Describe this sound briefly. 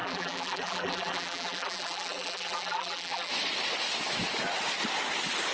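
Steady rush of water along a sailing yacht's hull and bow wave as it moves through the sea.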